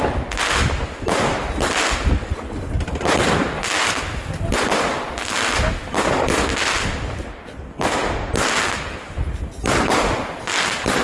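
Consumer firework battery (cake) firing shot after shot, a bit more than one a second. Each shot is a sharp bang followed by a short hissing burst.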